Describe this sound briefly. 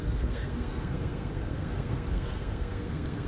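Kanto Railway KiHa 310 diesel railcar under way, heard from inside the car: a steady low rumble of the diesel engine and running gear, with a few short high-pitched ticks.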